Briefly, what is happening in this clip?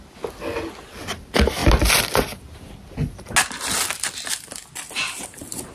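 Hands handling a pizza in its cardboard delivery box: a series of short rustles, tearing and knocks.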